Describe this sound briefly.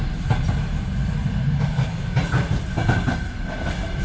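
Ukrainian Railways sleeper carriage running along the track, heard from inside the car: a steady low rumble with irregular knocks and rattles and a faint steady high tone.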